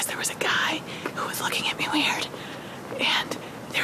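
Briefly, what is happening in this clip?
A woman whispering close to the microphone, in short breathy phrases with pauses between them.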